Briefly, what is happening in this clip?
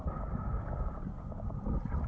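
Muffled underwater rumble and gurgling of water against an action camera's waterproof housing as a snorkeller moves.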